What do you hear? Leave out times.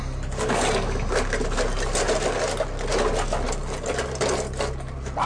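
Objects clattering and knocking as kitchen drawers and cupboards are rummaged through in a hurried search, with a steady low hum underneath.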